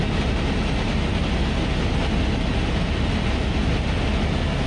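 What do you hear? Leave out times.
Helicopter in flight, heard from inside the cabin.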